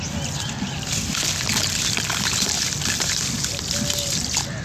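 Dry sand-cement powder trickling through fingers into a plastic basin of water: a soft, steady patter with scattered small grainy ticks.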